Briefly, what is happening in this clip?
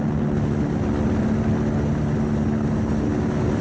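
Helicopter hovering, a steady, unbroken rotor and engine noise with a constant low hum, heard from on board.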